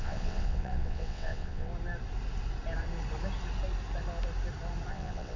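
Road and engine rumble heard inside a moving car's cabin as it slows behind stopped traffic, easing off a little near the end. Faint radio talk runs over it.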